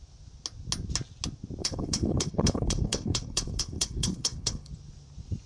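Hammer tapping a steel punch against the rear-hub adjusting nut of a 1963 Chevy C20 to tighten it: a quick, even run of sharp, ringing metal taps, about four a second. A duller knock comes near the end.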